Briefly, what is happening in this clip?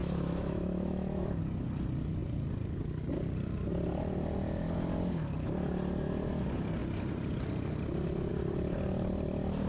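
A vehicle engine running continuously, its pitch rising and falling as the revs change.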